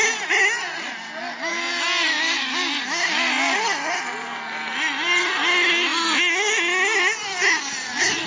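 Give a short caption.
Several radio-controlled buggies and truggies racing, their small nitro engines revving up and down in a constant overlapping, warbling buzz.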